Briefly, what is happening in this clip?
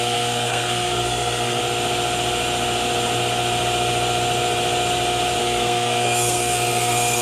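Table saw running at full speed.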